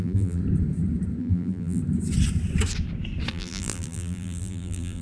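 Car engine and road rumble heard from inside the cabin while driving, dropping in level about three and a half seconds in, with a few light clicks.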